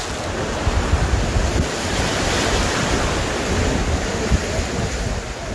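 Strong wind buffeting the microphone, with sea waves washing against rocks; the rush swells about halfway through.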